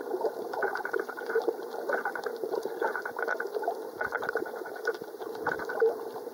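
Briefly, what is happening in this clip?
Muffled underwater gurgling and sloshing of water around a submerged camera, with scattered short clicks and pops.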